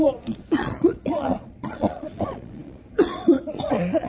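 A man coughing and heaving in a string of about seven short, harsh bursts.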